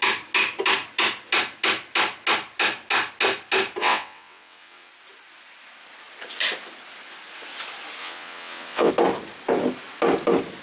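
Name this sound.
hammer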